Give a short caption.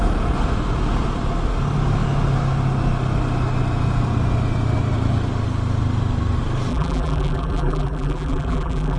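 CF Moto NK 400's parallel-twin engine through its stock exhaust while riding at moderate road speed, its pitch climbing and dropping again and again as the bike accelerates, shifts and eases off.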